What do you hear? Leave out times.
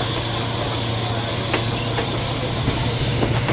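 Passenger train running on the track, heard from inside a coach as wheel and rail noise.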